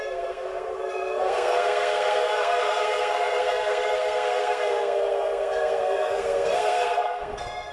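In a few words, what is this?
steam whistle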